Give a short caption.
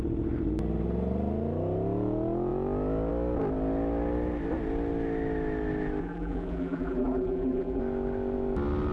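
Motorcycle engine pulling away.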